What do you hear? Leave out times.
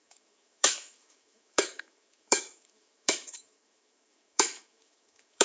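Machete blade chopping into a dead tree trunk.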